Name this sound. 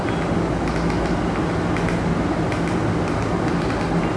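background noise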